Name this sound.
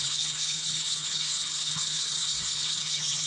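rotary tool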